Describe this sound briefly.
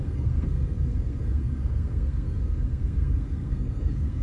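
Steady low rumble of a moving car heard from inside the cabin: engine and road noise while driving along a street.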